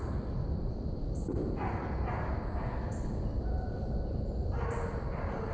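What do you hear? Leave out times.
Hunting hounds baying in the distance on a deer drive, in repeated drawn-out calls.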